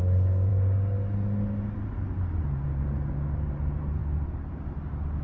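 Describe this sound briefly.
Road traffic passing close by.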